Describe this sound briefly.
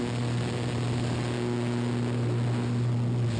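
A small single-engine jump plane's engine and propeller droning steadily, with wind rushing loudly through the open door.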